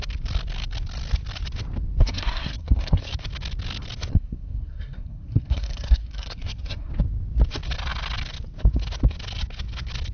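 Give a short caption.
Hand sanding of a metal water-pump motor housing with abrasive paper: irregular rasping strokes come and go, with frequent short knocks as the part and hand shift on the bench.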